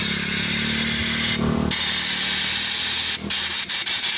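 A loud motor runs with a steady low hum under a strong hiss; the hum cuts off about three and a half seconds in while the hiss carries on.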